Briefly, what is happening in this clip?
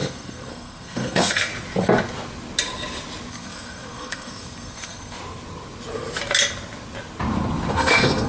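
Vintage Tonka cement mixer truck's pressed-steel body being taken apart with a screwdriver and pliers: scattered metal clicks and clinks as tabs are pried and bent.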